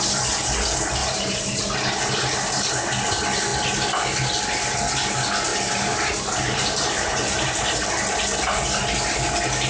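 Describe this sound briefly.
CNC slant-bed lathe running with its coolant jet spraying over the chuck and turret: a steady hiss of coolant over the steady hum and whine of the machine.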